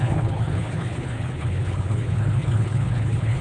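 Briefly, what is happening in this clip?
Inside a moving car in heavy rain: a steady low drone of the engine and tyres on the wet road, under an even hiss of rain on the roof and windshield.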